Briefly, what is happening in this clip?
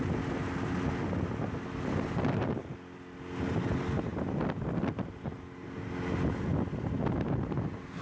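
Auto-rickshaw engine running steadily at speed.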